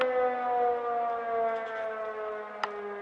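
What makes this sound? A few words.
siren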